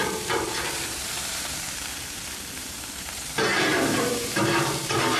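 Steaks sizzling in oil on a hot flat-top griddle, a steady frying hiss, with a metal spatula scraping across the griddle as they are turned; the scraping is loudest from about three and a half seconds in.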